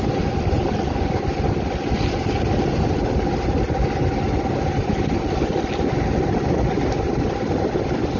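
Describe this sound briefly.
An Ohlson 8:8 sailing yacht's inboard engine running steadily under way, a constant drone with water and wind noise over it.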